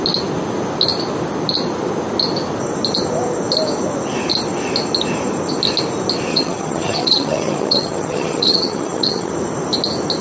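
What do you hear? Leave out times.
Tropical forest ambience.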